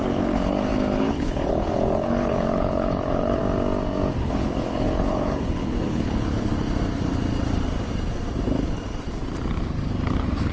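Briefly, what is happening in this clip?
Dirt bike engine running hard under the rider, its revs rising and falling with throttle and gear changes. Short knocks and clatter come from the bike going over a rocky trail.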